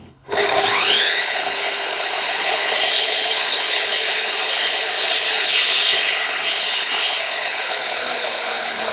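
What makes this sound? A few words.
mitre saw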